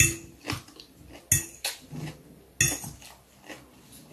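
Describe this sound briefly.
Close-up chewing and wet mouth sounds from a person eating.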